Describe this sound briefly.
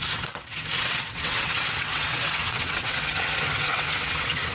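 Black plastic mailer bag crinkling and crackling as hands handle and open it.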